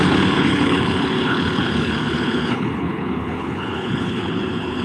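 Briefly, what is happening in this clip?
Loaded Hino FM1J diesel trucks driving past close by on an uphill road. Their engines give a steady drone with a high whine above it, and the sound changes abruptly a few times.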